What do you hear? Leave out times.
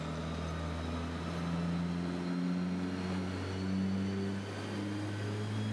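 Turbocharged VW Polo G40 running on a rolling-road dyno: a loud, continuous engine and roller drone whose low pitch shifts up and down in steps, under a thin whine that slowly rises in pitch.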